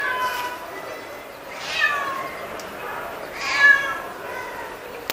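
A trapped cat meowing three times, about two seconds apart, each call falling in pitch; the third is the loudest.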